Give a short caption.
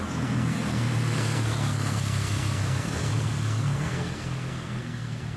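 A motor vehicle passing.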